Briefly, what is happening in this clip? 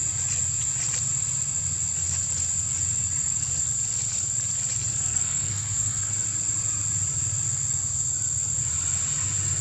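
Steady high-pitched drone of insects calling in the forest, unbroken throughout, over a low steady rumble.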